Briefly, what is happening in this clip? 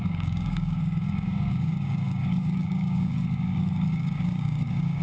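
VW dune buggy's air-cooled 1600 dual-port flat-four engine running steadily under load while driving through mud, with only slight swells in engine speed.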